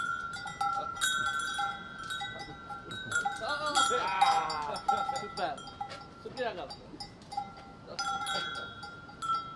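Turkish ice cream (dondurma) vendor's bell hung over the stall, struck again and again in quick ringing metallic clangs, thinning out in the second half.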